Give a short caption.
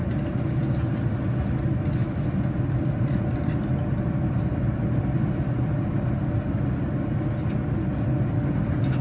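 Steady cabin noise of a Boeing 787-9 in flight, heard from a window seat beside the wing: a low rumble of its GEnx engine and the airflow, early in the descent. A few faint clicks come and go.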